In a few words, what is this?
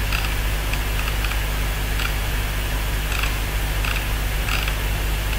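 computer mouse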